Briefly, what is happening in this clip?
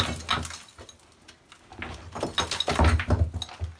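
Stone and old mortar being broken out of a thick rubble-stone wall with hand tools: irregular knocks and clinks of metal on stone, with bits of rock breaking loose.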